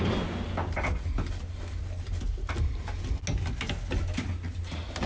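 Steady low mechanical hum with scattered light clicks and knocks.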